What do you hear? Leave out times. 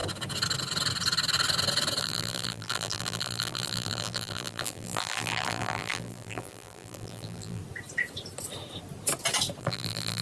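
Shuttle Art colored pencil scratching on paper as swatch boxes are shaded in.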